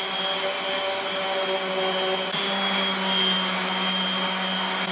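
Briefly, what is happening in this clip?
Electric random orbital sander, running on a dust-extraction hose, sanding dried old glue off a wooden leg joint with a steady high whine.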